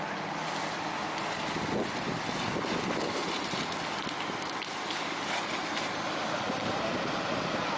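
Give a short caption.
Fire engine pump running steadily while a hose stream sprays water onto the burning house: a constant rushing noise with scattered knocks and pops.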